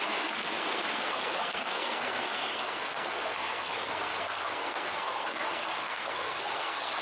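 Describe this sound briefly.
Shallow stream running steadily over rocks, an even water noise.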